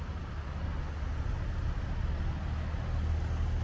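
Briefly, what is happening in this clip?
Classic cars and vans driving past on a road.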